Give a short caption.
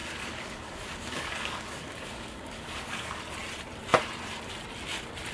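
Plastic-gloved hand squishing and tossing raw chicken strips in a stainless steel mixing bowl: irregular wet squelching and rustling.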